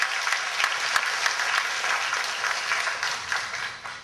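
Audience applauding in a school auditorium, many hands clapping at once; the applause dies away near the end.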